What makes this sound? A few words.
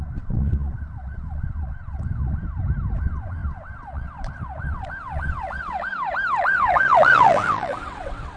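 siren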